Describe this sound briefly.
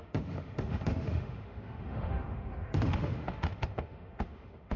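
Aerial fireworks shells bursting overhead.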